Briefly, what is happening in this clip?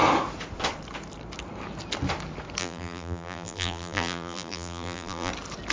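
Eating cheese-topped instant ramyeon noodles.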